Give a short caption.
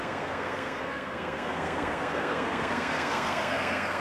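Road traffic on a city street: cars passing one after another, the tyre and engine noise swelling and fading with each.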